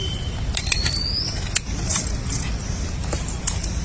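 Small river crabs' hard shells clicking and cracking as they are cut with a knife and broken apart by hand: a handful of sharp, separate clicks.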